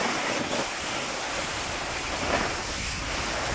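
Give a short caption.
Wind buffeting a phone's microphone while moving downhill, over a steady hiss of sliding on snow.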